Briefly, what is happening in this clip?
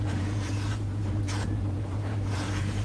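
Spatula stirring and scraping granulated sugar and golden syrup in a saucepan, in irregular gritty strokes over a steady low hum; the grating comes from sugar not yet dissolved.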